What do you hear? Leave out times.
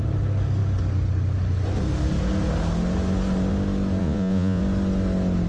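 Polaris General side-by-side's engine running as it drives a dirt trail, its pitch climbing and dropping back several times as the throttle is opened and eased.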